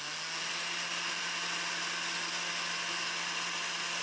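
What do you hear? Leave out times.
Osterizer 10-speed countertop blender motor running steadily, blending cucumber and lemon into a green liquid.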